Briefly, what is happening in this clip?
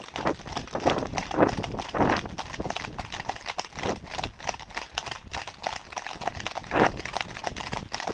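Many horses' hooves clip-clopping on a tarmac lane, including the close, loud hoofbeats of the grey pony being ridden, in a dense, irregular patter of clicks.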